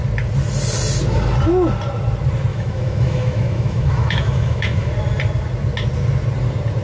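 Chopsticks clicking against a bowl while instant noodles are stirred: about four sharp clicks midway, over a steady low hum. About two seconds in, a brief pitched tone rises and falls.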